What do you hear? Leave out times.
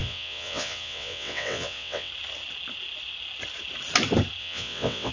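A steady, high-pitched insect chorus, with irregular sharp knocks and clatters over it.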